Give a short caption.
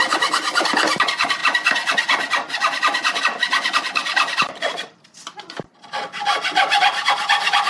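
Hand frame saw cutting across a pine beam in quick, steady back-and-forth strokes.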